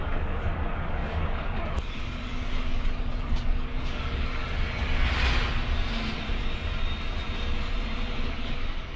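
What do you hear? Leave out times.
Coach bus driving, heard from inside the cab: a steady low rumble of engine and road noise with tyre hiss.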